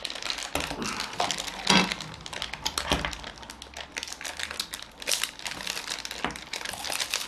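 Plastic ice cream wrappers crinkling and rustling in irregular bursts as they are squeezed and handled, with a few short mouth sounds of ice cream being eaten.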